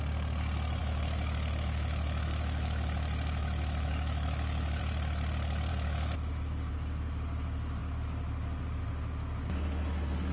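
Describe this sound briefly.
Dodge Ram's Cummins turbodiesel idling steadily, a deep, even drone.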